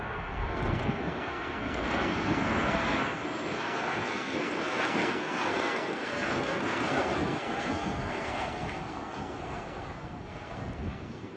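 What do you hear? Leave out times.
Boeing 737-800's CFM56-7B turbofan engines on final approach.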